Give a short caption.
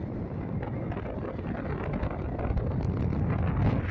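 Wind buffeting the microphone on a moving motorcycle, with the bike's engine running underneath as a steady low rumble.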